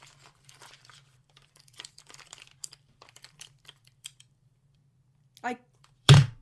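Plastic mascara tubes clicking and clattering against each other as a big handful is gathered up, a run of light scattered clicks. About six seconds in comes one short, loud burst.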